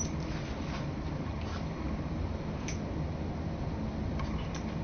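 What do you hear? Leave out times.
Nail nippers snipping through a thick, curved toenail: a scattering of short, sharp clicks.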